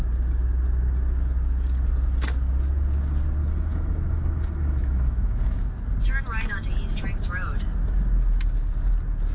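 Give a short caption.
A car's engine running with a steady low rumble, heard from inside the cabin.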